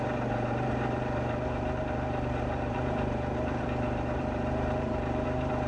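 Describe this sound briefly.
ATV engine running steadily while driving a gravel trail, its tone holding nearly even throughout.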